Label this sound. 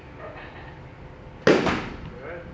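bat hitting ball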